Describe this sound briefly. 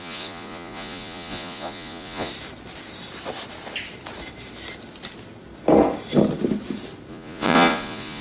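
Cloth rubbing and wiping over a lampshade held in gloved hands, a soft steady swishing, with a few light knocks.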